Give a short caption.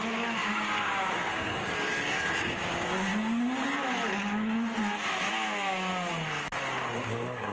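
Rally car engines revving hard under acceleration, the pitch climbing through each gear and dropping sharply at each shift, several times over as cars pull away and drive past.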